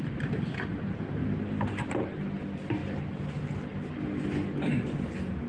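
Plastic paint container and electric spray gun being handled and set down on a table: knocks and clatter, two sharp knocks about two and two and a half seconds in, over a steady low hum.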